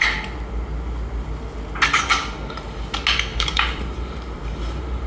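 Handling of a PCP air rifle: short clicks and knocks from its metal and plastic parts, in three small clusters, at the start, about one and a half seconds in, and around three to three and a half seconds in.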